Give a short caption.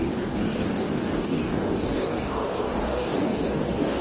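Ocean surf breaking and washing up the sand.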